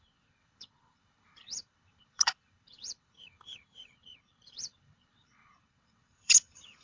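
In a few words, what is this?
francolin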